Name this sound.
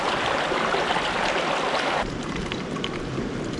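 pouring water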